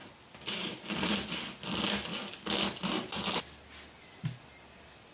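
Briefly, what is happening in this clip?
Kitchen handling sounds.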